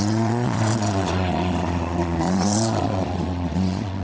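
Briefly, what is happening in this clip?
Historic rally cars at racing throttle on a gravel stage: the engines rev hard, with the pitch climbing and dropping through gear changes.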